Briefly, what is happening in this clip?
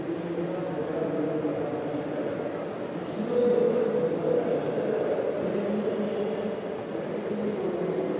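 Indistinct chatter of many people talking at once in a large hall, a steady babble with no single voice standing out.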